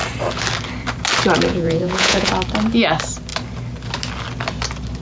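A plastic potato-chip bag crinkling and crackling as it is handled and turned over, in a run of quick sharp clicks. A short voice sound rises and falls about one and a half seconds in.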